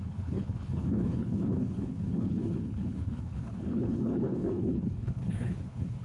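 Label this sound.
wind noise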